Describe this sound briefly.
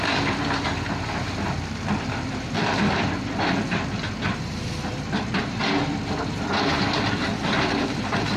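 Lonking hydraulic excavator working a rock cut: its diesel engine runs steadily while the bucket digs into loose rock, with repeated knocks and clatter of stones.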